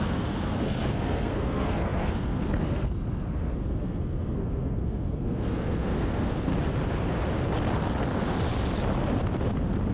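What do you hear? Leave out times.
Wind noise buffeting the microphone of a camera on a moving ride: a loud, steady rush, heaviest in the deep end.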